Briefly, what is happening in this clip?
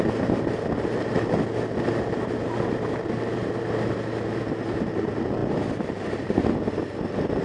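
Motorcycle engine running steadily at cruising speed, heard from a camera mounted on the moving bike, with wind and road rush over the microphone.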